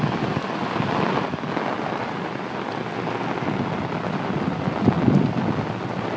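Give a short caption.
Heavy rain pouring down and drumming on an umbrella overhead, a dense steady downpour.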